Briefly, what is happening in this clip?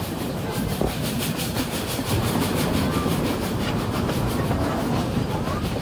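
Heritage passenger train running along the track, heard from an open carriage window: steady rumble and clatter of wheels on rail.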